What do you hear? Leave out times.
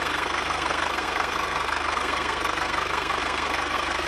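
Tractor engine running steadily.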